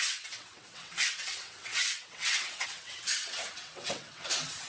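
Steel trowel scraping and combing tile adhesive across a concrete floor in repeated short strokes, about two a second.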